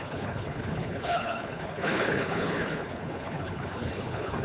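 Dump truck's engine running steadily with the bed raised after tipping out a load of sand. Two brief high chirps cut through, about a second in and near the end.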